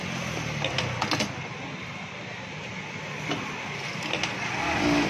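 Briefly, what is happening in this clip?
Juki direct-drive industrial lockstitch sewing machine stitching cloth, running with a steady mechanical hum.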